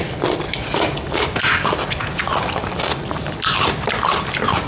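Chewing a mouthful of raw cucumber, with irregular crisp crunches a few times a second.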